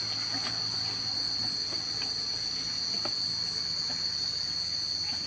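Cicadas droning in the surrounding trees: one steady, high-pitched buzz held without a break, over a low hum.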